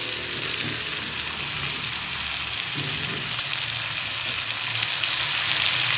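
Chicken pieces frying in oil with ground spice paste and lemongrass, a steady sizzle, with a few light spatula stirs near the start.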